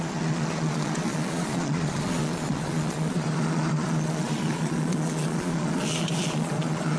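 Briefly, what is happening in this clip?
Steady outdoor background noise: an even low hum with a faint hiss over it, unchanging throughout.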